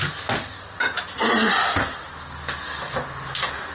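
Knocks and clatter of an enamel pot being handled on a gas cooktop, with a short scrape and a loud clunk about two seconds in. After that a low steady hum sets in.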